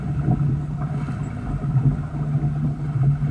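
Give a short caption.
Sailboat hull moving through choppy water: a steady rush and low rumble of water along the hull, with occasional splashes.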